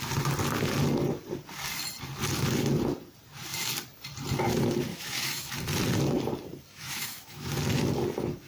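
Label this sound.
soap crunching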